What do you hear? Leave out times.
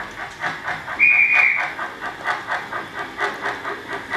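Steam locomotive sound.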